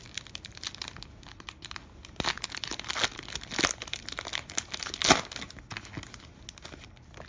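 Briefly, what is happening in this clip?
A trading-card pack wrapper being torn open and crinkled.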